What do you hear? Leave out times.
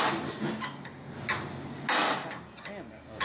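Steel hammer blows, metal on metal, on the pivot pin of a grapple bucket's hydraulic cylinder.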